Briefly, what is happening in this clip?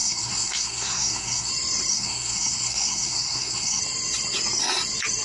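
Steady high-pitched insect chorus with a regular pulsing rhythm, with scattered sharp clicks and knocks.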